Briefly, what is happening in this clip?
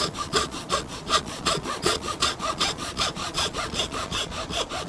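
Junior hacksaw sawing through red rubber hose with fast, even back-and-forth strokes.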